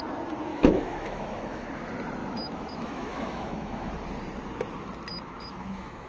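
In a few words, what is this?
car door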